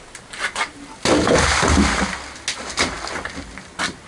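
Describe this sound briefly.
Stones and crumbling rubble being pulled loose from an old stone wall and dropped into a metal wheelbarrow, heard as several bursts of knocking, cracking and clattering with quieter pauses between them.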